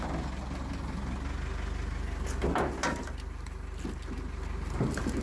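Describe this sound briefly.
Forklift engine idling steadily, a low rumble.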